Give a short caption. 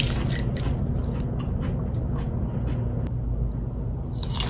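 Crisp crunching and chewing of fresh salad greens and vegetables close to the microphone.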